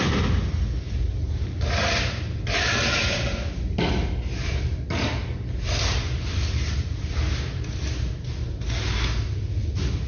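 Gloved hands scraping and spreading a sand-and-cement mortar bed on the floor beside a laid tile, in a series of irregular rough scraping strokes. A sharp knock opens the sequence.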